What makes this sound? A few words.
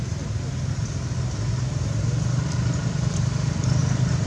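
vehicle engine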